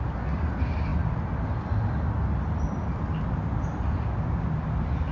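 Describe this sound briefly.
Outdoor park ambience: a steady low rumble, with short bird calls scattered through it.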